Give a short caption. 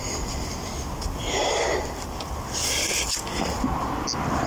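A man breathing hard through a burpee with push-ups.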